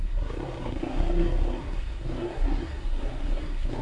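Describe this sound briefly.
Dirt bike engine under way on a rough trail, its pitch rising and falling as the throttle is opened and closed, with many short drops off the throttle.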